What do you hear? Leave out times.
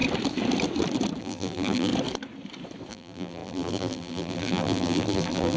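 Mountain bike rolling fast over a dirt and gravel road, picked up by a camera mounted on the handlebars: a continuous rumble of tyres on the rough surface with jittery rattling from the bike.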